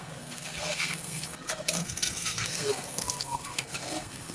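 Hands scooping and crumbling dry, gritty sand-cement mixed with small stones, the grit crunching and the grains pattering back onto the pile in irregular crackles that thicken around two seconds in and again near the end.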